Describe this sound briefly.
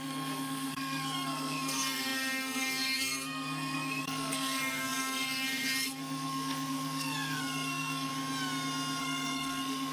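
A table-mounted woodworking machine running with a steady hum while its spinning cutter shapes hardwood strips fed past it one after another. During each cut the machine whines and its pitch sags under the load, with short dips between four or five passes.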